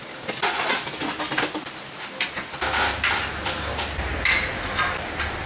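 Homemade lemonade trickling from a jug into a plastic ice block mould, then a string of light plastic clicks and taps as the stick lids are pushed into the mould, one sharper click about halfway through.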